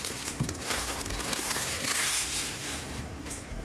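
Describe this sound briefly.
Foil wrapper of a 2023 Topps Finest baseball card pack being torn open and crinkled, in several spells of crackling with short pauses between them.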